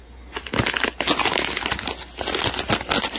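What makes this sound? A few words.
plastic bag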